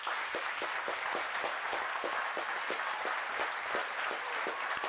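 Concert audience applauding after a choral piece: the clapping breaks out suddenly and swells to full, steady applause within about a second, with a few close, sharp individual claps standing out.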